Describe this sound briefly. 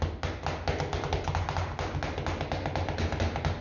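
Metal spatula blades chopping fast and repeatedly on the steel plate of a rolled-ice-cream cold plate, working cucumber into the freezing cream base: a steady, rapid clatter of taps.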